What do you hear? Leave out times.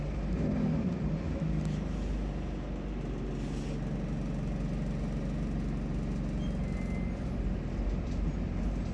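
Alexander Dennis Enviro200 single-deck bus heard from inside the passenger saloon while driving.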